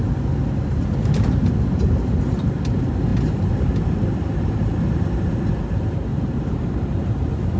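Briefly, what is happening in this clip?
Truck engine running steadily with road noise.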